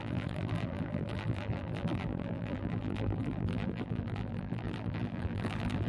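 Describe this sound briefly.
State transport bus travelling at road speed, heard from inside the cabin with a side window open: steady engine and road noise, rushing air, and frequent small rattles and knocks from the bus body.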